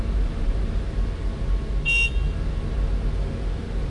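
Excavator's diesel engine running steadily with a low rumble, heard from inside the cab, with one short high-pitched horn beep about two seconds in.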